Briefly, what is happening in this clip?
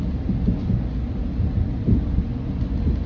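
Market-Frankford Line train car heard from inside while running along the track: a steady low rumble with a few knocks through it.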